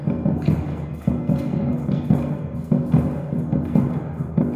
France, Prades, Year of the Tiger / L'année du Tigre - 2010 Year of the Tiger / L'année du Tigre
Happy New Year of the Tiger!